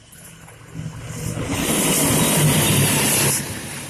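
Diesel-hauled express passenger train passing close at speed, about 120 km/h: a building rumble becomes a loud rush of air and wheels on rail as the locomotive goes by. The sound drops off sharply just before the end as the carriages follow.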